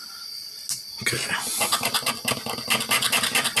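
Round scratcher token scraping the latex coating off a lottery scratch-off ticket in quick, repeated strokes, starting about a second in after a single click.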